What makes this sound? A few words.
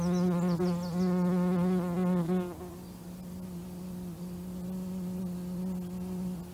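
red kite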